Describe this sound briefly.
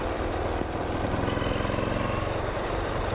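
BMW R27 single-cylinder four-stroke engine running steadily at low revs as the motorcycle is ridden.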